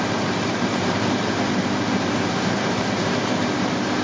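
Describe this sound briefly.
1954 Belliss & Morcom high-speed enclosed compound steam engine running steadily, driving a grid-connected generator: an even machine noise with a steady low hum.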